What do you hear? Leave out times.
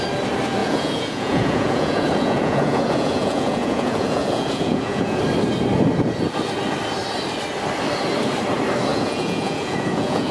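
A double-stacked intermodal container train's well cars rolling past: a steady, loud rush of steel wheels on rail, with a faint high wavering wheel squeal above it.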